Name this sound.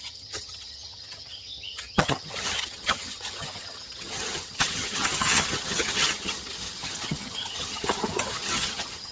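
digging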